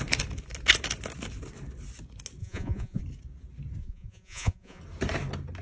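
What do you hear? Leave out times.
Scissors snipping through a foil trading-card booster pack, with crackling and crinkling of the foil wrapper as it is cut and opened, in clusters of sharp rustles.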